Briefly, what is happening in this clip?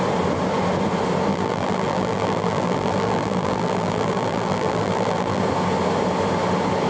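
Refrigeration condensing unit running steadily with its 5 hp Copeland compressor pumping down against a shut suction valve, a constant mechanical hum with a fixed tone. The compressor is pulling the low side down poorly, which the owner puts down to bad valves.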